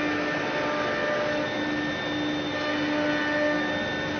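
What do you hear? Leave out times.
XQ2165 CNC panel router running, its gantry travelling along the bed.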